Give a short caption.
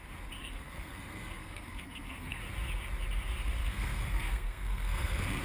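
Wind buffeting a GoPro's microphone while flying under a paraglider.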